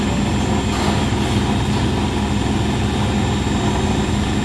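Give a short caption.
Beko WS832425S washing machine spinning at 1300 RPM: the drum and motor run with a steady, even hum that neither rises nor falls.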